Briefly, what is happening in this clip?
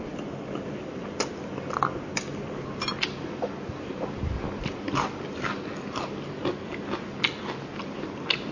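Close-miked eating: a person chewing and crunching mouthfuls of food, with many scattered sharp mouth clicks and smacks.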